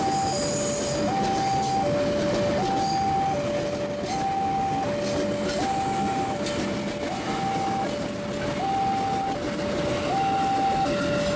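Level-crossing warning alarm sounding a continuous two-tone hi-lo signal, switching pitch about every three quarters of a second, over the rumble and wheel clatter of a KRL commuter electric train passing close by.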